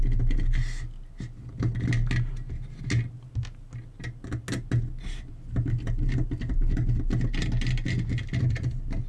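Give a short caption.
A hand screwdriver unscrewing small screws from the plastic-cased circuit board of an LED work light: a run of small clicks and scratchy scrapes as the tip turns in the screw heads, with light taps as the parts are handled.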